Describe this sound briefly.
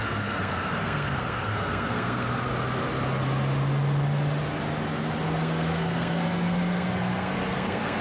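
BMW E34 525i's M50B25 2.5-litre straight-six running under load on a roller dyno.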